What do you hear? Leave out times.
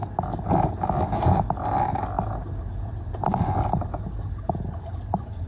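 A car's floor carpet being scrubbed by hand with a cloth: irregular rubbing and scuffing strokes in uneven bursts, with a few sharp clicks.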